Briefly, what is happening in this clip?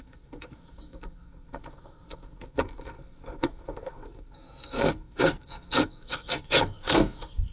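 Hand tools tightening the screws of a new door handle: faint ticks.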